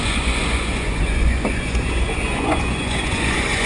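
Choppy sea water lapping and splashing against a kayak's hull, with a low rumble of wind on the microphone.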